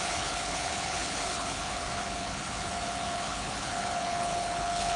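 Woodworking machinery running steadily: an even hiss with a steady high whine.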